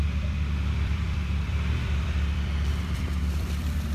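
Off-road 4x4 SUV engines running at low revs in a steady low drone as the vehicles crawl along the trail, with a few faint crackles near the end.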